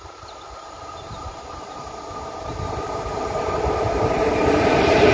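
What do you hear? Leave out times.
Škoda class 181 electric locomotive hauling a train of tank wagons approaches.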